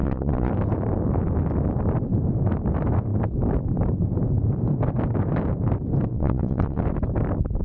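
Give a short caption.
Wind buffeting the microphone.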